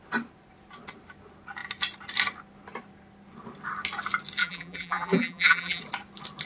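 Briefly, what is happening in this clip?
Black metal headlight housing from an Indian Scout Bobber being handled and shifted on a stone worktop.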